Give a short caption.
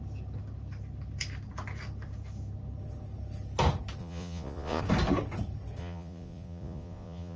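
Kitchen handling noises: separate knocks and clatters of things being set down and moved.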